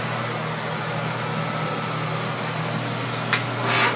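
Cooling blower of a powered-up 833A vacuum-tube RF amplifier running with a steady whir and low hum. A short click and a brief rustle come near the end.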